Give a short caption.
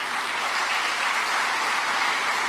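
Audience applauding.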